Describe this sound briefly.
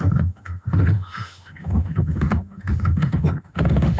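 A person's voice making muffled, wordless vocal sounds.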